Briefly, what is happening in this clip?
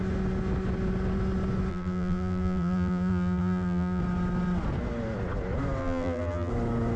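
Rotax two-stroke kart engine heard onboard, running at steady high revs.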